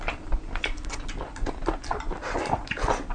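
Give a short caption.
Chopsticks clicking and scraping against porcelain bowls at a meal, in many quick sharp clicks, with chewing.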